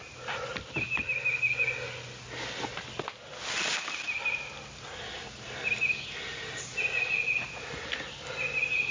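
Footsteps on the forest floor and wooden logs being handled and set into a stacked-log wall, with scattered knocks and a loud rustling clatter about three and a half seconds in. A bird repeats a short trill every second or two throughout.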